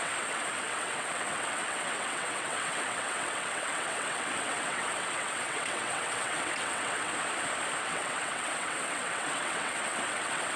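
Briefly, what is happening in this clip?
Small cascade on a rainforest stream, water running steadily over a low rock ledge, with a steady high-pitched tone above it.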